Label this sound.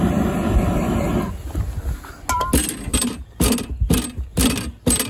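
pipe fitting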